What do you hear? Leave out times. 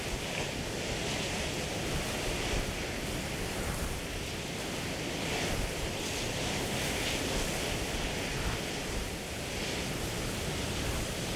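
Storm wind buffeting the microphone over the rush of rough sea.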